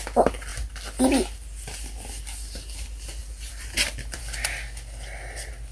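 A picture book being handled: faint taps and rustles as its cover and pages are turned. Two brief murmured vocal sounds come about half a second and a second in.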